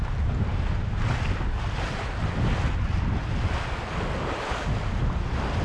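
Wind buffeting the microphone as a deep, steady rumble, over water rushing and splashing along a sailboat's hull as it sails through chop. The splashing comes in uneven surges every second or two.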